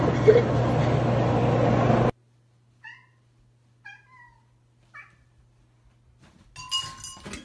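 A steady rushing noise with a low hum cuts off suddenly about two and a half seconds in. A cat then gives three short meows about a second apart, and a louder jumble of sound follows near the end.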